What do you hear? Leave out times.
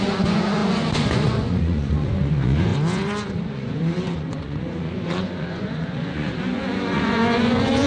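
Rallycross race cars running hard on a dirt track, engines revving up and dropping back again and again as they shift gears and pass one after another. Sharp pops are heard now and then, along with some tyre noise.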